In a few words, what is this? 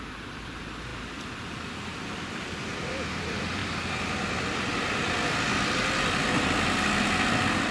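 car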